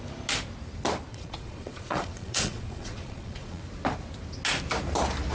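Forearm crutches and shoes tapping on a wooden floor as someone walks slowly on crutches: a slow, uneven series of sharp clicks, about two a second, with a brief rustling hiss near the end.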